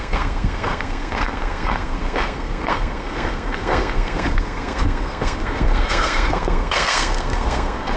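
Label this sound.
footsteps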